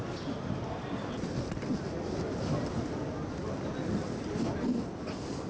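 Busy city street ambience heard while walking: indistinct voices and a steady rumble of movement. There is a single sharp click about one and a half seconds in.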